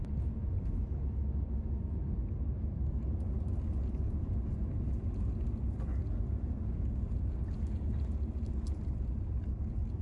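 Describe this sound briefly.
Steady, loud low rumble inside the cabin of an Airbus A350-900 airliner.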